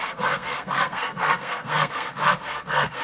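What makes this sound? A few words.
saw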